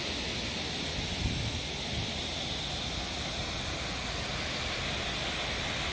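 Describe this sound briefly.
Steady rushing of a waterfall cascading down a rock face.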